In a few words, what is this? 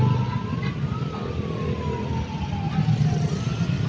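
siren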